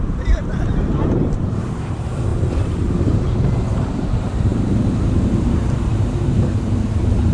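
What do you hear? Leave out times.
Wind buffeting the microphone of a camera carried on a moving bicycle: a loud, steady low rumble from riding at speed.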